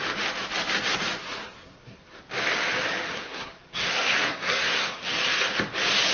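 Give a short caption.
Hand sanding of a wooden countertop edge with a sanding block.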